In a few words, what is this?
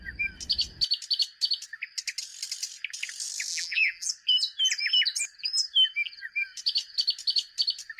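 bird, engine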